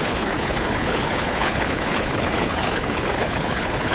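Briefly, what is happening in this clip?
Passenger train running at high speed, heard from an open door or window: a loud, steady rush of wheels on the track and air.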